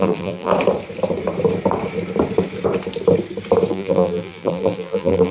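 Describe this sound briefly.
Cooked tomatoes and green chillies being ground into chutney with a stone grinding pestle (rubbu gundu) in a stone mortar.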